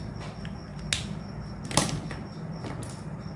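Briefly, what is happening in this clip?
Steady background of a low hum and a faint high pulsing chirr, broken by two sharp clicks.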